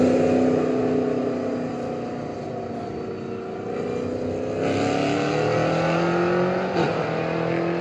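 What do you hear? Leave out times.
Super Aguri SA06 Formula 1 car's Cosworth V10 running while stationary.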